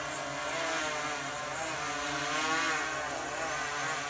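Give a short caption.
Propeller of a fixed-wing VTOL drone in flight, a steady drone whose pitch rises and falls as it manoeuvres and passes.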